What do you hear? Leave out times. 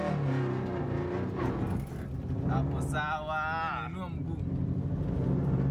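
Rally car engine heard from inside the cabin, its pitch rising and falling as it is driven hard through the gears.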